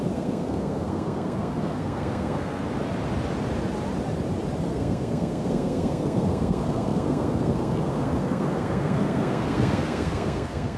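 Ocean surf breaking on a sandy beach: a continuous wash of waves, with one wave crashing louder about nine and a half seconds in before the wash eases.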